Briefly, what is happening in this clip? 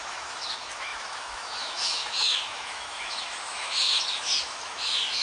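Babblers calling.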